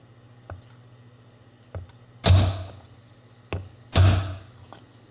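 Mallet blows on a wooden block laid over an oil seal, driving the left crankshaft seal into a Yamaha YL1's aluminium engine case. Two heavy blows land about two and three and a half seconds in, with lighter taps before and between them.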